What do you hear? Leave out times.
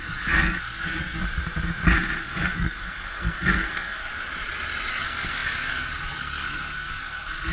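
Muffled traffic and road noise picked up by an action camera's microphone on a bicycle: a steady low rumble of passing vehicles and a faint steady hum, with frequent short knocks and bumps.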